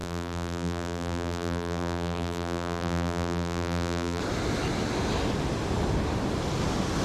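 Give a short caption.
Ocean surf breaking and washing against sea rocks, a steady rushing noise with several louder hissing surges of spray.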